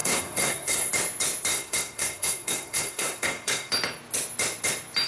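Hand hammer striking a railroad-spike fork handle on a steel anvil, about four ringing blows a second, with a brief pause about four seconds in. The blows put a hammered texture along the rounded shank.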